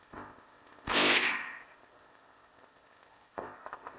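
A single loud gunshot about a second in, dying away over about half a second. A cluster of softer clicks and rustles follows near the end.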